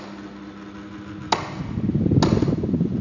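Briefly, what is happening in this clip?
Maspion EF-309 12-inch desk fan.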